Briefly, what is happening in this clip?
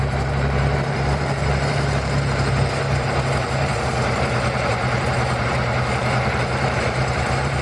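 Allis Chalmers 7040 tractor's 7.0L six-cylinder turbo diesel engine running steadily.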